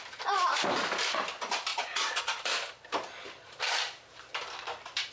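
Scuffling and clatter of a Nerf blaster fight: rapid knocks and clicks and running footsteps on a hard tiled floor, with a child's wordless yell about half a second in.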